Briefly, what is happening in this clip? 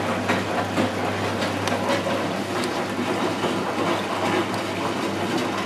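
Miele Automatic 416 front-loading washing machine washing: the drum tumbles laundry through the water with a steady low hum and sloshing.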